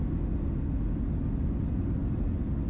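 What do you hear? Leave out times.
Boeing 757-300 jet engines spooling up, heard from a cabin window seat over the wing.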